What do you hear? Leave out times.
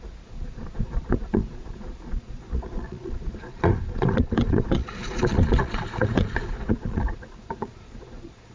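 Knocks and bumps against a plastic kayak hull with water sloshing.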